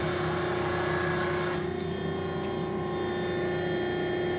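Press brake running with a steady mechanical hum and a constant tone, with a short clack right at the start. The sound cuts off abruptly near the end.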